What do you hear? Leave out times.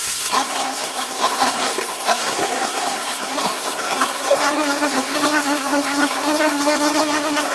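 Two petrol brush cutters (string trimmers) running at high revs, a steady buzzing whine whose pitch wavers up and down as the cutting heads bite into the weeds.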